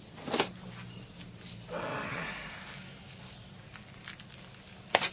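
Plastic parcel wrapping rustling as it is handled and cut open with a knife, loudest about two seconds in, with a sharp click about half a second in and another near the end.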